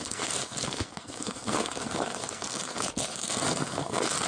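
Plastic mailing bag crinkling and rustling as it is opened by hand and pulled off the box inside, a dense run of small crackles.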